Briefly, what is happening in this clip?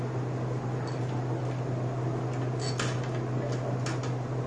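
Hot-air rework station blowing steadily from its handpiece, a constant rush of air over a low hum, while heating the camera's circuit board to desolder a small ceramic capacitor.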